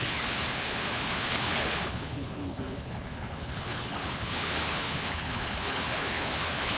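Small waves washing up on a sandy beach, the surf swelling about one and a half seconds in and again near the end.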